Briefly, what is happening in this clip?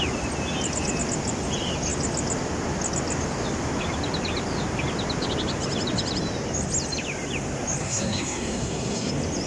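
A shallow mountain stream running over rocks gives a steady hiss.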